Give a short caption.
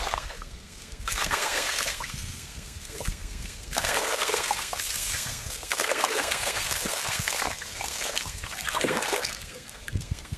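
A large wild carp (sazan) thrashing in shallow water among reeds: repeated splashing in bursts.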